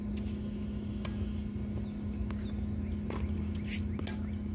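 Tennis ball pops off racket strings and the hard court, a few sharp strikes spread through the stretch, the loudest about four seconds in, over a steady low hum.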